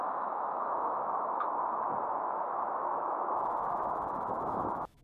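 Steady rushing outdoor noise at the lake shore, with one short sharp click about one and a half seconds in. The noise cuts off abruptly about four and a half seconds in, leaving near silence.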